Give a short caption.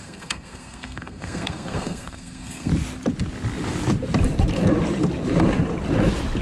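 Fishing-kayak sounds: water sloshing and lapping against the hull, with irregular light knocks and a few sharp clicks from the rod and reel being handled.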